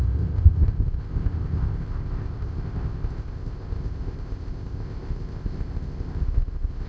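Steady low rumble of a moving car's engine and tyres on a snow-covered road, heard from inside the cabin.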